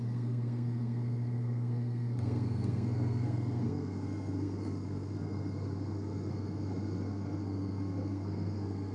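Cabin drone of the ATR 42-500's Pratt & Whitney Canada PW127 turboprops and six-bladed propellers in the climb, a loud steady low hum. Between about two and four seconds in, the hum steps down in pitch and settles, as the propellers are slowed from takeoff to climb speed.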